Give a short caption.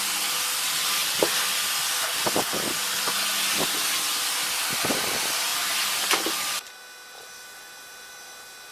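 Carpet pre-spray wand misting cleaning solution onto carpet: a steady pressurized hiss.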